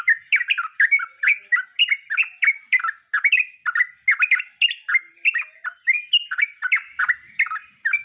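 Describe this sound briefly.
Yellow-vented bulbul singing long, fast runs of bubbling notes, broken by three short pauses.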